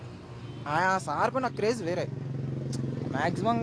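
A man speaking, with a steady engine hum from a motor vehicle running underneath, clearest in a short pause about two seconds in.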